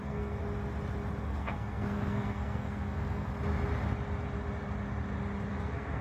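Scania P400 crane truck's diesel engine idling: a steady low rumble with a constant hum.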